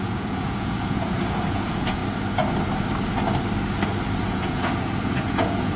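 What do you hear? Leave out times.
Heavy diesel dump truck engine running.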